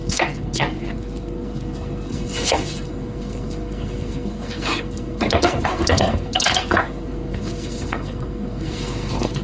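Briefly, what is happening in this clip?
A kitchen knife chopping food on a plastic cutting board: irregular sharp knocks.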